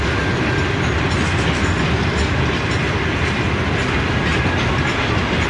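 Loaded grain hopper wagons of a freight train rolling past on the track, a steady rumble of wheels on rail.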